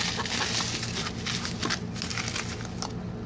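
Bubble wrap crinkling as it is pulled open by hand, then plastic anti-static bags rustling, with many small crackles. The crackling thins out to a few scattered ticks about three seconds in.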